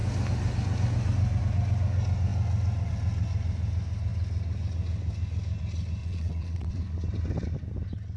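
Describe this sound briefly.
Freight train of autorack cars with a diesel locomotive rolling past.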